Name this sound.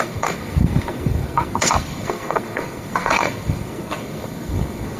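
rifle handling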